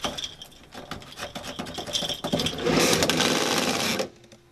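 Car seatbelt hardware rattling and scraping as the belt is pulled and worked. About three seconds in comes a loud rushing burst lasting just over a second, which then cuts off suddenly.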